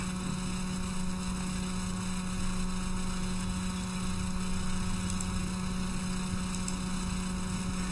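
Steady electrical mains hum in the recording: a constant low drone with faint, steady higher tones above it.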